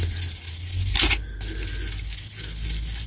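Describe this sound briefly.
A fine-grade nail-buffer sanding stick is rubbed rapidly back and forth over a clear plastic model-car window unit, polishing out its scuffs and pitting.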